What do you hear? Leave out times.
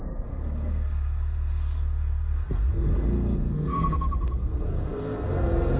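2020 Chevrolet Corvette C8's 6.2-litre V8 at full throttle, heard from inside the cabin. Its revs climb and drop again and again as the eight-speed dual-clutch gearbox upshifts through the gears toward 100 mph.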